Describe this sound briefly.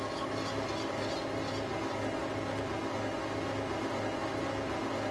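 A steady, unbroken mechanical drone like running machinery, holding the same level throughout with several constant hums layered over one another.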